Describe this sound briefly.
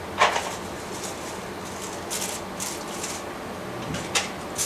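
Hands rolling wet hair onto spiral perm rods: soft rustles and small clicks of the rods and wraps being handled.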